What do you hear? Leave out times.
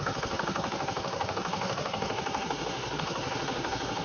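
Single-cylinder horizontal diesel engine (JD 180 type) running steadily at an even speed with its fast, regular firing beat. Its even running is taken as a sign the engine is in good condition, on its first start after standing about 15 days.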